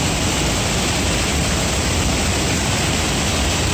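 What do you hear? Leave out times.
A river in flood: muddy brown floodwater rushing over rapids, a loud, steady, unbroken roar of water.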